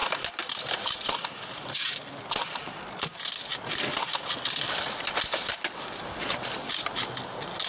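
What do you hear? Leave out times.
Airsoft guns firing.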